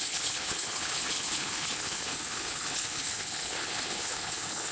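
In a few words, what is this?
water pump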